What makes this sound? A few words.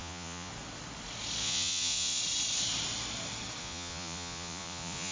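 cicada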